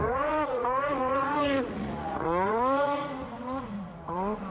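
Snowmobile engine revving up and down in long smooth swells as the rider hits the jumps, its pitch rising and falling several times.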